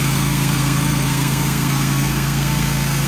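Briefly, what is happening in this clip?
Wood-Mizer portable band sawmill running steadily as its band blade cuts a slab off a large pine log.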